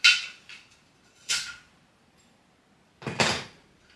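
Handling noises as an Obon lantern and its stand are taken down and packed into boxes: a few short, crisp clattering rustles, the fullest and deepest, with a thump, about three seconds in.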